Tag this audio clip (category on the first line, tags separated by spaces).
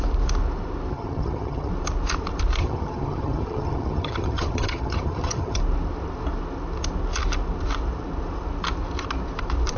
Sound effects > Objects / House appliances
Blue-brand Blue-Snowball console foley game insert nintendo-ds remove